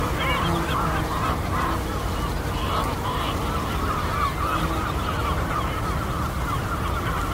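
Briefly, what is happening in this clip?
A large flock of geese calling continuously, many short honking calls overlapping into a dense chatter, over a low steady rush of background noise.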